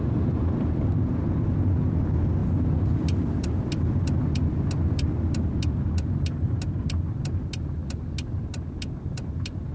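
Car cabin noise of a car driving, engine and tyre rumble, with a turn indicator starting to tick evenly about three seconds in, roughly three clicks a second. The rumble eases a little towards the end as the car slows.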